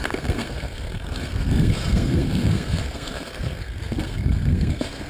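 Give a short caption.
Mountain bike descending a rough dirt singletrack: steady tyre noise on dirt with continual rattling and knocking of the bike over bumps.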